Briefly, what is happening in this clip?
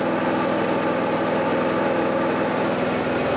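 Diamond DA-20 Eclipse's four-cylinder Continental IO-240 engine and propeller droning steadily in flight, heard inside the cabin.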